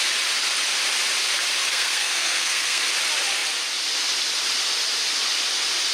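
Waterfall and cascades of a mountain torrent: a steady rush of falling water.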